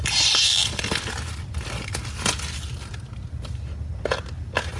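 Clear plastic wrapping crinkling and tearing as it comes off a new charger's cardboard box, a loud rustle lasting about half a second near the start. Several light clicks and taps follow as the box is handled.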